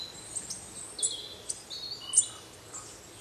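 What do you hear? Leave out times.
Wild woodland birds calling and singing, many short high-pitched chirps and twitters overlapping.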